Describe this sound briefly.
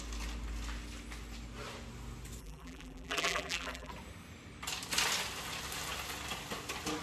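Wet concrete mix (cement, sand and stone dust, stirred thick like porridge) being scooped from a basin and poured from a plastic scoop into a plastic pot mould.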